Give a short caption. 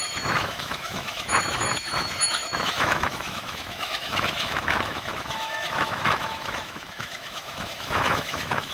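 Passenger train coach running at speed, heard at its open doorway: a steady rumble and irregular clatter of the wheels on the rails, mixed with rushing air, the level swelling and dropping throughout.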